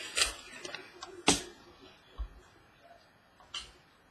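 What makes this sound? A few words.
trading cards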